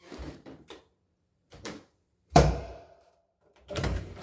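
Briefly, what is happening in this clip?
Interior doors being opened by hand.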